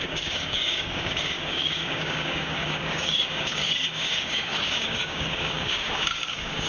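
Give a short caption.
Demolition excavator at work: its diesel engine and hydraulics running steadily under load, with rubble and masonry crunching and clattering in the grab.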